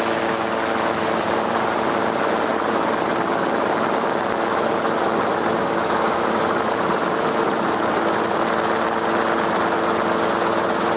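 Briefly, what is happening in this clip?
Steady, unchanging rotor noise from the aircraft carrying the camera: a constant hum of several fixed pitches over an even hiss.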